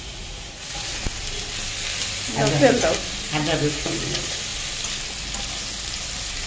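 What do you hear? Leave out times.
Food sizzling and frying in a pan while it is stirred, with scattered clicks and scrapes of the utensil against the pan.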